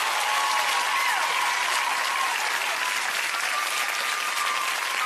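Crowd applauding with dense, steady clapping and voices calling out over it.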